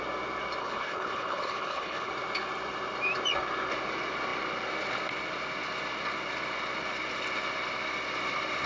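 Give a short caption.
Potato harvester's hopper and conveyor running steadily, a machine hum with several steady whining tones. A few sharp knocks of potatoes tumbling against the metal.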